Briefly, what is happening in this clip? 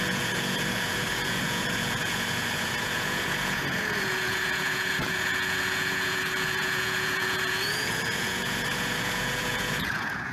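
Helion Animus 18SC RC short-course truck driving fast on pavement: a steady electric-motor and gear whine over rough tyre noise.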